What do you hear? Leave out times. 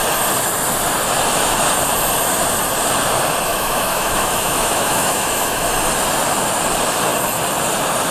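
LPG (gasol) camping burner running at full flame with a steady rushing roar that swells and eases a little, heating a pot of water that is starting to steam but is not yet boiling.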